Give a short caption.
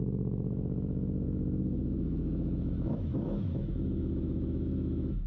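Yamaha quad's engine running at a steady idle just after starting.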